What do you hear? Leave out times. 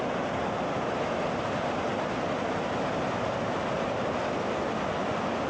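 Whitewater river rapids rushing over rock ledges, loud and steady.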